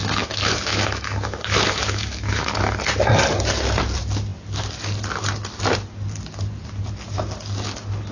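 Plastic shrink-wrap being torn and crinkled off a DVD case: irregular crackling, loudest about three seconds in, thinning out over the last few seconds.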